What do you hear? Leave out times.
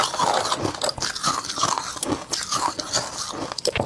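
Frost-coated ice discs being bitten and chewed, crunching in a dense, steady run of sharp cracks.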